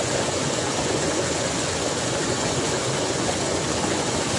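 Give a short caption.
Small waterfall pouring onto rocks.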